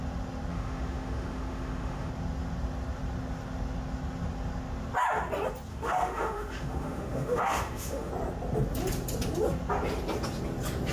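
Small dog barking: three loud, sharp barks about a second apart starting near the middle, then scrabbling and smaller yips as it jumps about on a blanket, alert-barking at a person approaching outside. Before the barks there is only a steady low hum.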